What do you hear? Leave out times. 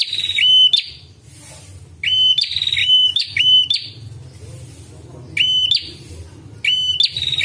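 A tailorbird singing.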